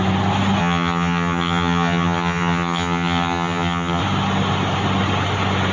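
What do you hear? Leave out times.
Caterpillar D6R XL bulldozer's diesel engine running hard, with a high whine above it.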